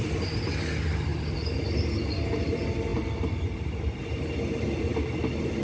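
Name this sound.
train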